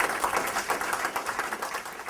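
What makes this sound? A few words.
applause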